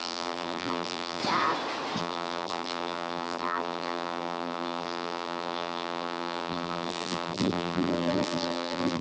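Steady outdoor background hiss with a few short chirps, like birdsong, about one and a half and three and a half seconds in, then some light clicks and a brief hum near the end.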